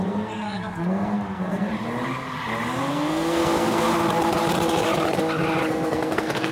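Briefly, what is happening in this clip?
A drift car's engine revving hard.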